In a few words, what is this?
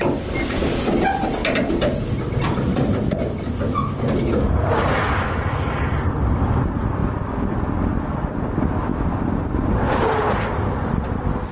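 semi truck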